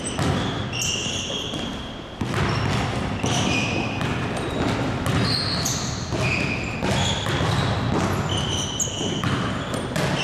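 A basketball dribbled on a hardwood gym floor, with bounces coming at uneven intervals. Sneakers squeak briefly and often on the court as the player cuts and changes direction.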